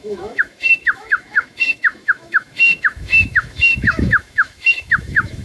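A man whistling an imitation of the grey francolin's call: a fast, even run of short falling whistles, about four a second, with a higher clipped note every few. It starts just under half a second in.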